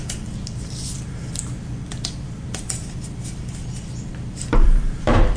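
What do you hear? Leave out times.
Hands handling a metal halo antenna and electrical tape at its mounting bracket: scattered small clicks and scrapes.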